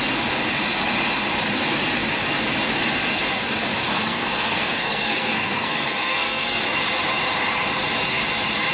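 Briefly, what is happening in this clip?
Boeing 777's twin jet engines running steadily at low taxi power as the airliner turns onto the runway and lines up, with an even rush and a thin steady high whine over it.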